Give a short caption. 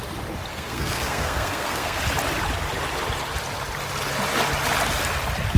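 Small waves lapping and washing onto a pebbly shore among rocks.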